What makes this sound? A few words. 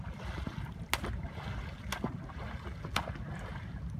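water splash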